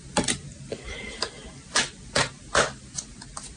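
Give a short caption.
A tarot deck being shuffled by hand: a scattering of faint, sharp card clicks and snaps, with near silence between them.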